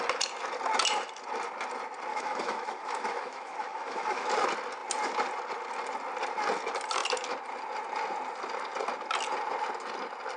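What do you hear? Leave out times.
Refrigerator ice dispenser dropping ice into a ceramic mug: a steady clatter of ice falling down the chute, with the dispenser's motor running underneath.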